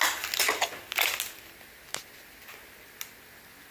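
Footsteps crunching on debris on a concrete floor: a handful of sharp crunches in the first second and a half, then only a few faint scattered ticks.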